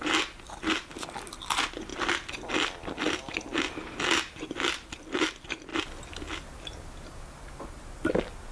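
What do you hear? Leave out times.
Close-miked crunching and chewing of crisp baked cheese crackers made with kaki no tane rice-cracker pieces.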